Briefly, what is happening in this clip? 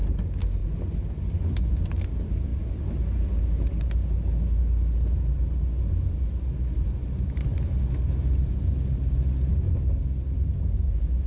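Car interior noise while driving on a rain-soaked road: a steady low rumble of engine and tyres on wet asphalt, with scattered faint ticks.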